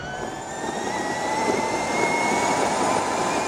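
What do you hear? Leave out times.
Electric racing superbike pulling away from a standstill: its electric motor whine rises steeply in pitch and levels off into a steady high whine at speed, over a rush of wind and road noise.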